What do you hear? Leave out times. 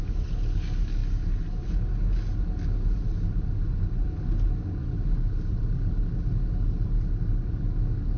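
Car driving on city streets: a steady low rumble of road and engine noise.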